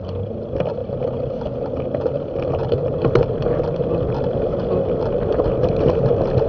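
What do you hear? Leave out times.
Road and traffic noise picked up by a bicycle-mounted camera, with no voice.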